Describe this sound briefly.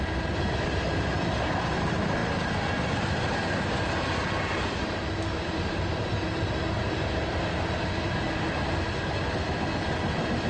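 Loaded coal hopper cars rolling past steadily, wheels rumbling and clattering on the rails, with several steady high ringing tones over the rumble.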